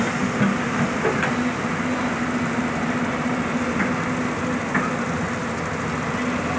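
Hydraulic excavator's diesel engine running steadily while it digs, with a few sharp knocks from the work.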